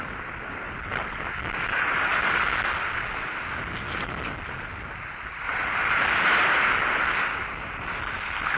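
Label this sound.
waves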